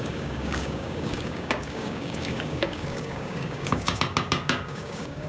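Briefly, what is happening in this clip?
Diced meat simmering and steaming in its juices in a large electric pan, stirred with a wooden spoon.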